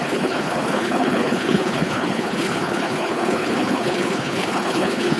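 Steady hum of a passenger train standing at the platform, a constant tone over an even whirring noise, with a couple of faint knocks about one and a half seconds in and near the end.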